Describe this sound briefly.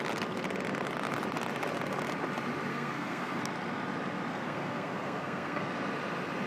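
Engine of a construction machine running steadily.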